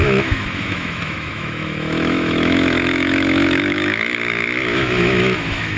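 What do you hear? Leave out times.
Sport quad (ATV) engine heard from onboard, revving hard and easing off over and over as it runs around a dirt track, its pitch rising and falling with each acceleration and shift.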